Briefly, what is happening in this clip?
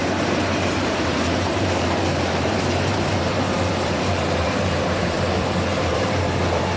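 Kubota combine harvester running while it harvests, a steady engine hum under a dense mechanical clatter from the header and threshing works.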